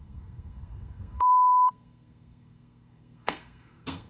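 A single censor bleep: a steady, pure, fairly high beep about half a second long that cuts in and out abruptly, with all other sound muted beneath it. Faint room tone surrounds it, and a brief short sound comes near the end.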